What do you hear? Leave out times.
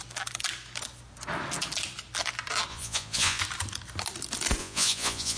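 Plastic protective film and wrapping on a new display case crinkling and crackling as it is handled, in irregular bursts.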